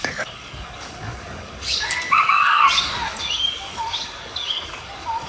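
Wild birds calling in forest. A burst of chirping, sweeping calls comes about one and a half seconds in, followed by short, repeated notes about once a second. A soft low bump sounds right at the start.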